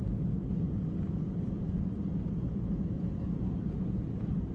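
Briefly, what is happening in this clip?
Cabin noise of an Airbus A320-family airliner, heard from a window seat over the wing: the jet engines run with a steady low rumble as the plane rolls along the runway.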